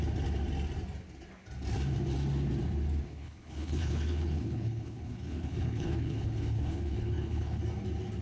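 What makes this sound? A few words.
car engine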